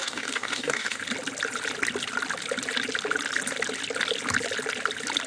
River Flow Loop
ambient, babbling, bubbling, flowing, meditative, relaxation, relaxing, river, splash, stream, trickle, trickling